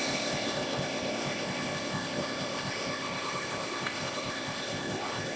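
A turn-of-the-century generator and the engine driving it running steadily at about 750 rpm under a load of light bulbs: a constant mechanical whir with several steady high tones over it. Its brushes drag because they are not seated correctly.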